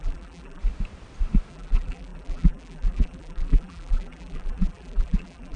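Footsteps on a dirt trail at a steady walking pace, heard as dull low thumps about two a second.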